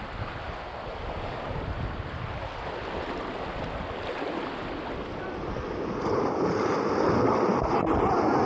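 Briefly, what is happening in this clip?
Whitewater rapids rushing and splashing around a kayak, with wind buffeting the microphone.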